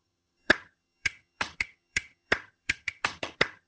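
A run of sharp, dry claps in an uneven, quickening rhythm, about eleven in three seconds, starting just under a second in after a short silence.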